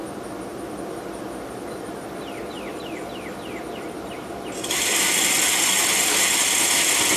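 Tripod game feeder's spinner whirring as it throws corn. It starts abruptly about four and a half seconds in and runs for about three seconds. Before it, a bird gives a run of quick falling whistles over a high insect trill.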